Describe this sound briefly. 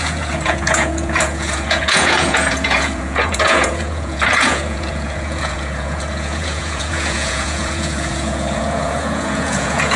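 Compact crawler excavator's diesel engine running steadily under working load while it digs wet peat.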